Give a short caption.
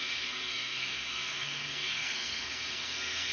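Steady, loud hiss of air at a CNC router's open spindle.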